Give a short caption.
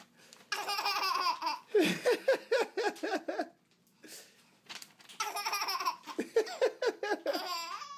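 Baby girl laughing in about six bouts of quick, pulsed belly laughs separated by short pauses. The last bout ends on a rising note.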